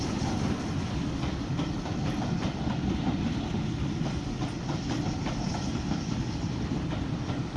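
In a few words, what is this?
steam train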